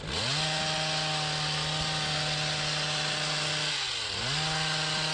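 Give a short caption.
Stihl HS56C two-stroke gas hedge trimmer running at high throttle while its blades shear through a shrub.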